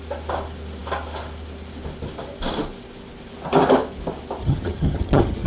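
Kitchen clatter: a string of knocks and clunks as a glass mixing bowl, a wooden spoon and other items are handled on the counter, over a low steady hum that weakens about halfway through.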